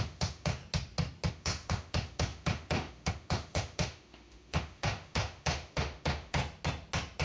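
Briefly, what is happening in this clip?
Metal meat mallet pounding chicken breasts flat through plastic wrap on a plastic cutting board.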